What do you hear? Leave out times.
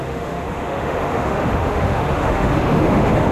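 Motorcycle engine running on the road, its revs climbing in steps as it accelerates through the gears.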